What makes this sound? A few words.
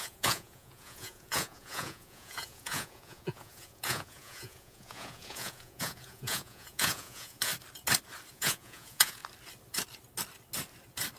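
digging tool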